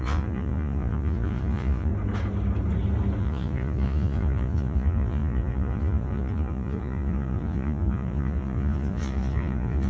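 Steady low machine hum and rumble, with a few faint clicks and a brief rustle near the end.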